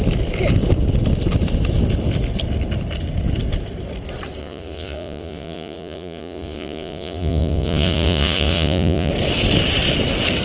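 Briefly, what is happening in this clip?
Rumble of a kick scooter rolling over asphalt, its wheels and frame shaking, with wind buffeting the microphone.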